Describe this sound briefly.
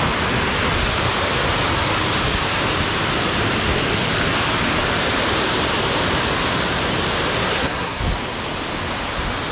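Steady rushing of a waterfall.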